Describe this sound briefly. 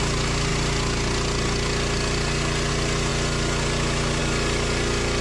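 Kohler engine of a Woodland Mills HM130MAX portable bandsaw mill running steadily.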